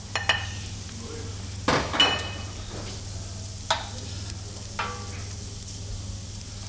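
Shredded cabbage tipped from a plate into a copper sauté pan of melted butter and onions, then stirred with a wooden spoon over a low gas flame: a soft sizzle with several sharp knocks of spoon and plate against the pan, the loudest about one and a half seconds in, over a steady low hum.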